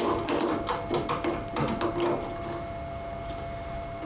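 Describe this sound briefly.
Small metal tools and drill bits clinking and clattering as they are picked through and handled.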